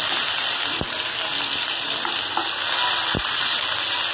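Catla fish pieces sizzling steadily as they shallow-fry in coconut oil in a nonstick pan over a medium-high flame. A few sharp clicks come from the spoon and wooden spatula knocking the pan as the pieces are turned.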